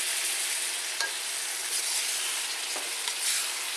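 Broccoli, onions and garlic sizzling in hot oil in a steel wok, stirred with a wok spatula that gives a few light clicks and scrapes against the pan.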